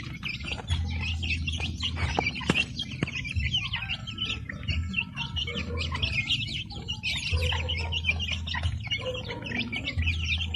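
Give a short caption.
A flock of young native chickens peeping, many short high chirps overlapping without a break.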